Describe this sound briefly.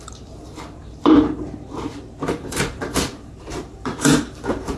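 A puppy biting and shoving an empty plastic drink bottle, the bottle crackling and knocking against the mat and stone floor in irregular strikes.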